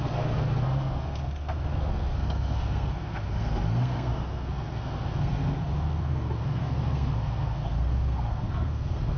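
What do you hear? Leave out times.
Jeep engines running at low revs as the Jeeps crawl over rocks, a deep rumble that rises and falls in steps, with scattered knocks.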